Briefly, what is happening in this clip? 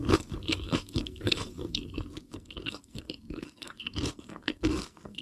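Close-miked biting and chewing of a spicy sauce-glazed fried chicken drumstick, its crisp coating crunching in many small irregular cracks.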